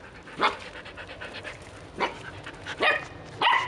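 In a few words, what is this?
puppy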